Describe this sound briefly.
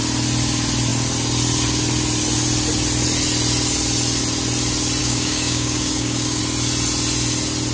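A steady motor hum under a constant hiss.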